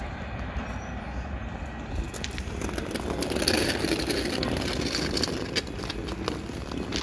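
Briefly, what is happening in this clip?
Steady low rumble of a freight train fading away down the line.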